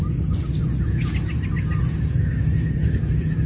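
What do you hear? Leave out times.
Steady low wind rumble on the microphone, with scattered faint bird chirps.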